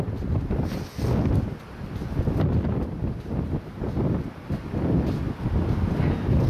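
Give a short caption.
Wind buffeting the microphone: a gusting low rumble that rises and falls, dipping briefly a few times.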